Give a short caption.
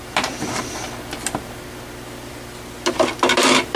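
Scattered sharp clicks and taps of small plastic and metal parts being handled with a cordless screwdriver on a CD changer's carousel.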